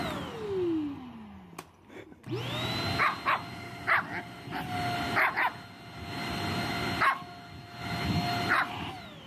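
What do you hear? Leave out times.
Shih Tzu puppy barking and yipping in short clusters at a running vacuum cleaner's nozzle.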